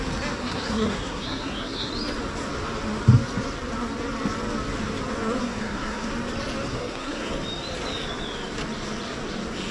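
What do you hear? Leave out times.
Honeybee colony in an opened wooden frame hive buzzing: a steady, even hum from the disturbed bees.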